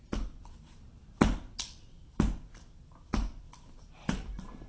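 A ball of putty bounced on a hardwood floor, smacking down sharply about once a second, with a few softer taps in between.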